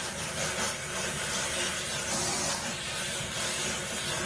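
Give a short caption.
Gas torch flame hissing steadily while it melts sterling silver in a crucible for centrifugal casting.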